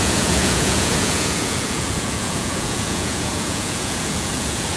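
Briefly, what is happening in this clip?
Waterfall plunging into a pool: a steady, loud rush of falling and churning water.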